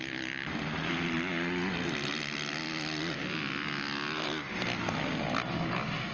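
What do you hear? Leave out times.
Several MX1-class motocross bikes racing past, their engines revving up and down through the gears so the pitch rises and falls over and over.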